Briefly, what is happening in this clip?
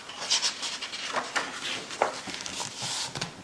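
A picture book's page being turned and pressed flat by hand: paper rustling and sliding.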